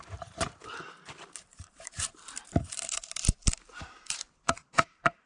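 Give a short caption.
Hand woodworking on a log: a steady run of sharp hatchet strikes chipping into the wood.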